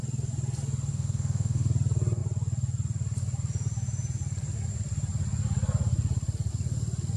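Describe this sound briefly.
Outdoor ambience.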